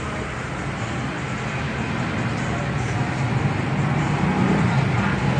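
Steady low rumble of a running vehicle engine, growing gradually louder.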